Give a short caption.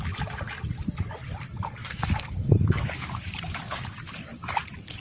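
Hands splashing and sloshing in shallow muddy water among grass, in irregular bursts with quieter gaps between, as fish are groped for by hand.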